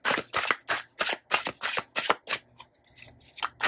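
A deck of tarot cards being shuffled by hand: a quick run of short papery slaps, about four a second. It eases off briefly about three seconds in, then a few more slaps follow near the end.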